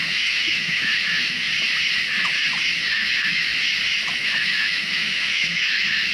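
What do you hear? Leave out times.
Steady high-pitched chorus of night insects, an unbroken shrill buzzing with a fine, rapid pulsing texture.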